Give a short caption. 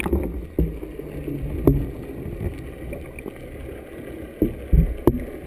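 Muffled underwater sound of a camera submerged in the sea.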